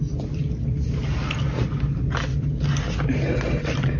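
Soft eating sounds close to the microphone: a potato-cheese bagel being torn apart and chewed, in scattered irregular strokes over a low steady hum.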